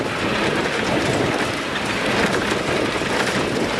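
Safari bus driving along a forest track: steady engine and road noise heard from inside the bus, with a continual patter of small rattles.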